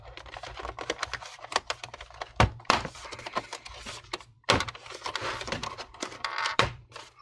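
Snap-in plastic clips of an Acer Aspire C24-865 all-in-one's rear cover clicking and cracking loose as the cover is pried off by hand, with plastic scraping between several louder snaps. A lot of clicking is normal here, because the cover is held on by clips all round.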